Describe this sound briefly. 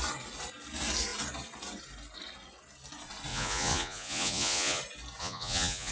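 Kitchen tap running into a plastic basin in a steel sink, with plastic bags crinkling as meat is unwrapped.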